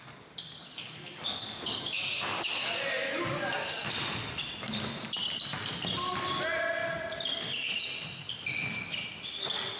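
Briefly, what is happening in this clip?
A basketball bouncing and being dribbled on a hardwood gym floor, with players shouting to each other across a large gym.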